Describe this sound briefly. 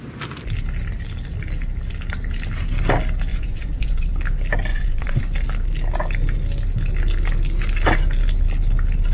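A frypan of curry simmering and sizzling over a wood fire, with scattered sharp clicks and taps from a knife cutting sausages and chunks going into the pan.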